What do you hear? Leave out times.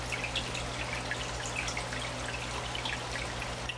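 Aquarium water trickling and splashing where the SunSun HW-603B canister filter's return flow breaks the surface, with many small droplet plinks over a steady low hum.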